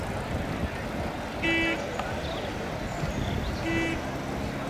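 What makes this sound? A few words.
horn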